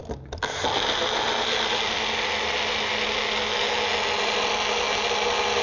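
Magic Bullet personal blender running steadily, blending a cup of coffee with butter, ghee and cream. A few clicks as the cup is seated and pressed onto the motor base, then the motor starts about a second in.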